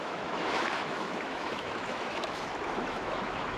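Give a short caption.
Shallow freestone stream running over a rocky bed: a steady rush of water.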